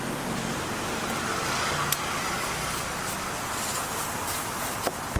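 Steady background din like road traffic, with a low hum under it and a few short knocks near the end.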